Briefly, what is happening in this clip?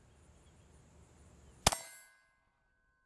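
Glock 19 9mm pistol firing.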